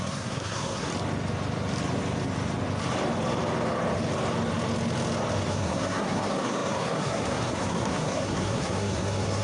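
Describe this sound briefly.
Small stationary engine driving a forage chopper, running steadily under load while elephant-grass stalks are fed in and cut up.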